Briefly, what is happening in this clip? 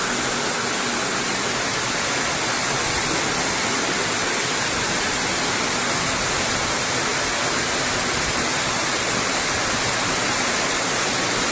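Heavy hailstorm: hailstones and rain falling densely onto the street and pavement, a loud, steady hiss that keeps up without a break.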